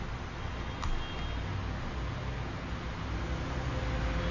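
Steady low background rumble with hiss, with one sharp click about a second in.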